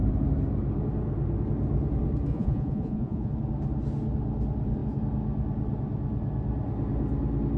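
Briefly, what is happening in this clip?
Mercedes-Benz O530 Citaro city bus engine and drivetrain running under way, heard from inside the passenger cabin. The engine note holds steady.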